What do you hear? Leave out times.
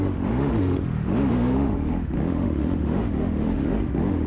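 Husqvarna motocross bike's engine revving up and down continuously while ridden hard, its pitch rising and falling with each burst of throttle and shift.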